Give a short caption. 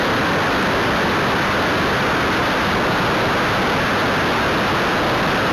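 Evektor EuroStar ultralight in cruise flight, heard from a camera on its tail: a loud, steady rush of airflow over the microphone, with the engine and propeller drone underneath.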